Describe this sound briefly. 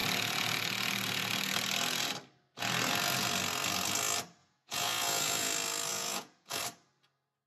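Cordless drill boring up through the aluminum pontoon cross-member and tow tower brace.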